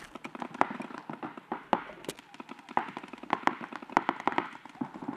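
Paintball markers firing: a string of sharp pops at irregular spacing, several a second at times.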